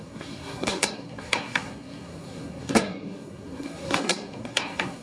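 A chiropractic drop table's pelvic section knocking down as the chiropractor thrusts on the sacrum, with sharper mechanical clicks between. There are about ten sudden knocks and clicks in all, and the heaviest come right at the start and about three seconds in.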